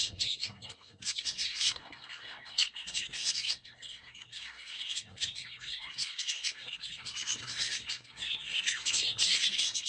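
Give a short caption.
A flock of budgerigars chattering and chirping without a break, many birds at once, with a few brief lulls.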